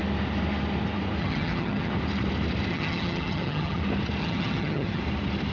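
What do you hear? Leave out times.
Diesel locomotive under way: a steady engine drone over the noise of wheels running on the rails.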